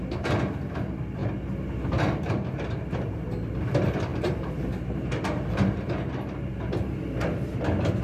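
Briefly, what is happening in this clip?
Kobelco SK200-8 hydraulic excavator's diesel engine running under hydraulic load as the boom, arm and bucket are worked and the upper body swings.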